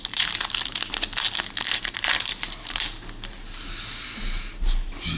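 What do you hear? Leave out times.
Foil wrapper of a Yu-Gi-Oh trading-card booster pack crinkling and crackling as it is torn open by hand.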